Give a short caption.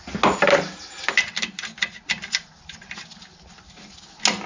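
Hand tools clicking and knocking on the alternator mounting bracket, with ratchet-like clicks, as the new drive belt is tensioned.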